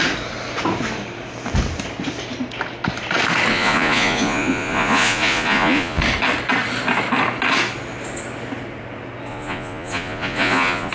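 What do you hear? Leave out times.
Hard plastic parts of a ride-on toy car clicking and knocking as they are handled and fitted together: an irregular run of small clicks and taps.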